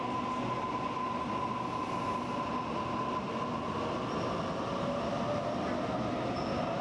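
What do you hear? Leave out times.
Double-deck electric suburban train in an underground station, running with a steady hum.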